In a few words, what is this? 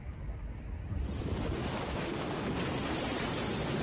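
water fountain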